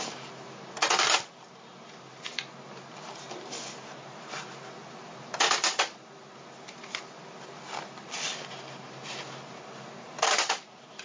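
Large tag punch cutting tags from cardstock: three sharp clacks about four and a half seconds apart, each a quick cluster of clicks, with faint paper rustling between them.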